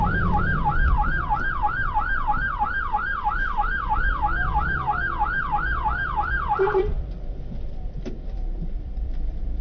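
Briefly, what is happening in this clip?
Fire engine's siren on an emergency run, heard from inside the cab.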